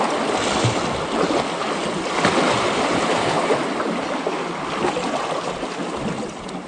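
Small waves washing and splashing against the boulders of a rock breakwall, a steady rushing wash.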